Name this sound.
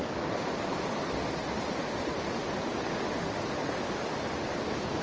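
stream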